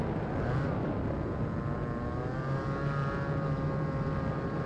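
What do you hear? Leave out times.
The Rotax 503 two-stroke twin engine of a Polaris Indy Trail snowmobile under way.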